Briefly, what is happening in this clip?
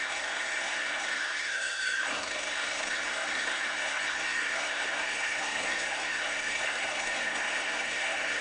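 Record Power SS16V variable-speed scroll saw starting and running unloaded.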